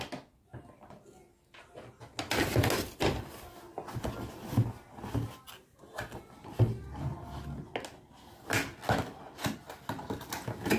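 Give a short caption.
Brown paper mailer being torn open and crinkled by hand.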